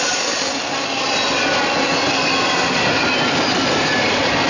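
Mixed freight train cars (well cars, tank cars, covered hoppers) rolling past close by: the steady, loud rush and rattle of steel wheels on rail, with faint high-pitched wheel squeal running through it.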